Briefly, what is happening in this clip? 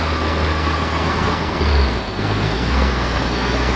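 Car engine running under load on a rolling-road dyno, held at steady speeds for ECU mapping.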